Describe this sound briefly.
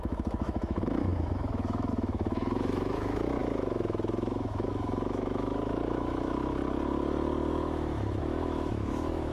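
Suzuki DR-Z400S single-cylinder four-stroke engine running at low revs with slow, distinct firing pulses.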